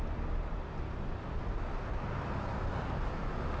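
Steady rush of wind and road noise on the microphone of a rider cruising at low town speed on an FKM Slick 400 maxi-scooter, its engine not standing out from the wind.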